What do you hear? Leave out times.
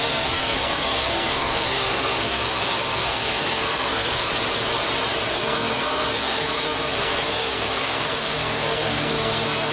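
Steady whine and hiss of a multirotor drone's motors and propellers, unchanging throughout, with no blast or impact heard.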